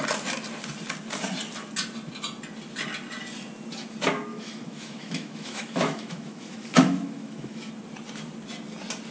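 Handling noise of Summit Viper SD climbing tree-stand parts and packaging being moved about: scattered knocks and light clinks, the sharpest knock about seven seconds in.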